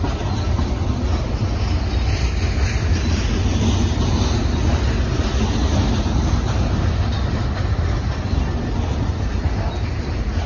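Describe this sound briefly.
Freight train of open hopper cars rolling past, a steady low rumble of steel wheels on the rails.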